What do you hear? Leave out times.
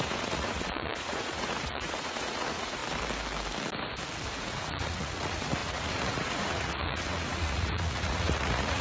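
Heavy rain pouring onto a flooded street with floodwater running across it, a steady hiss.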